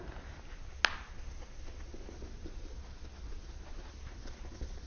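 Whiteboard eraser rubbing across a whiteboard as it is wiped clean, with one sharp click about a second in, over a steady low hum.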